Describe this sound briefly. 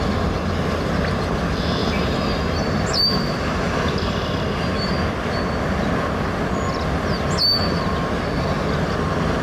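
Steady rush of vehicles pushing through deep floodwater on a street, tyres and wakes splashing, under rain.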